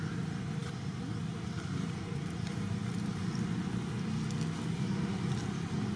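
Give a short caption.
Steady low rumble of background noise.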